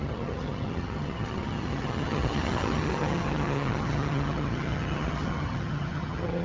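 Street traffic noise with a motor vehicle's engine running close by, growing louder from about two and a half seconds in.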